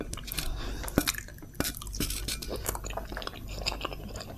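Close-miked wet chewing and mouth smacks on a soft, syrupy mouthful of gulab jamun in rabri, with scattered small clicks of a wooden spoon against a paper cup.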